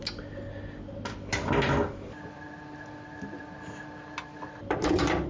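A few light knocks and clicks as a range hood's metal light panel is pushed and fitted back into place by hand.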